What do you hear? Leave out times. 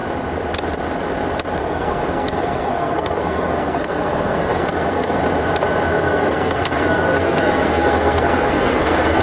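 Diesel-electric freight locomotives running, with a steady low engine rumble and a faint whine.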